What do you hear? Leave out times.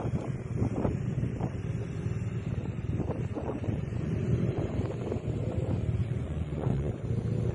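Several adventure motorcycles riding past on a gravel track, their engines running, with wind buffeting the microphone.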